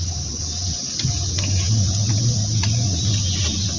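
A steady, faint, high-pitched chorus of insects chirring, with a few faint clicks from strips of young coconut leaf being handled.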